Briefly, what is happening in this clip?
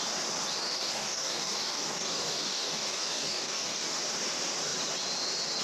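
Insects chirping in a chorus: a steady high-pitched shrill with pulsed chirps coming and going, over a low even hiss.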